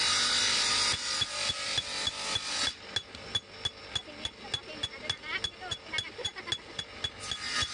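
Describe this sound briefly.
Blacksmith's forge work on a machete blade.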